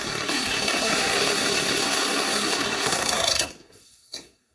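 Graphics card fan spinning with several blades missing, its unbalanced rotor making the card shake with a steady running noise, a little better balanced now that the blade opposite the broken gap is clipped. Just before three and a half seconds in it stops abruptly as a hand grabs the fan, and a single short knock follows.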